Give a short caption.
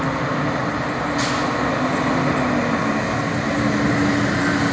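American LaFrance fire engine responding under siren.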